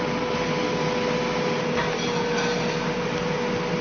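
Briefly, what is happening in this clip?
ULTREAN electric air fryer running, its fan whirring with a steady hum that holds one pitch.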